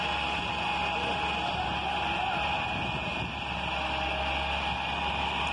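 Hitachi excavator's diesel engine running steadily, a low drone under a constant high hiss, as its boom works to lower workers from the rooftop.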